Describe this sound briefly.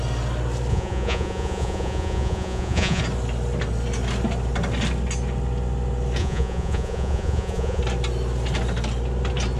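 Kubota KH-60 mini excavator's diesel engine running steadily under digging work.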